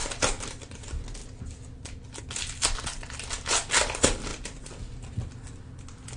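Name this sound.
card pack wrapper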